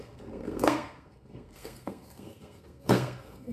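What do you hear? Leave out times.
A cardboard cookie box being handled and opened on a tabletop: a few sharp knocks with scraping and rustling of cardboard in between.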